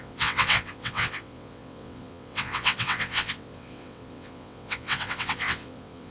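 Typing on a computer keyboard: three short runs of rapid keystrokes with brief pauses between them.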